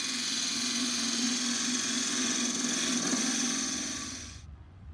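Turning tool cutting a dovetail tenon into a spinning wood blank on a lathe: a steady hiss of the cut over a steady low hum. It cuts off abruptly near the end.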